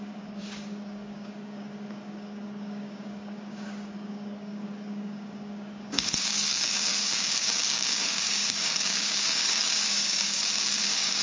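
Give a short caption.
Electric arc welding on the steel trailer's bumper mounts.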